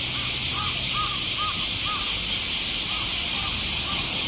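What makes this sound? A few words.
cicada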